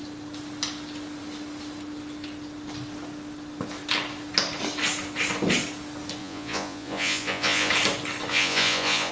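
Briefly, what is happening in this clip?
Bolt being tightened through a wooden rubbing strake into a boat hull.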